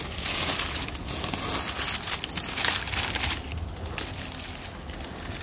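Dry fallen leaves crinkling and rustling as a hand rummages through them, in irregular surges that are loudest for the first three seconds or so and then ease off to lighter rustles.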